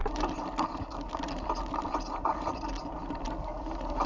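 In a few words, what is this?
mountain bike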